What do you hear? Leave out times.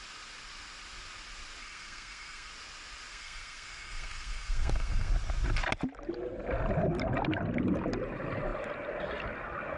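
Sound picked up by a GoPro in its waterproof housing: a steady hiss.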